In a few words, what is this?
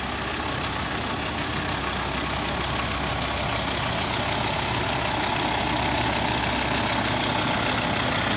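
truck engine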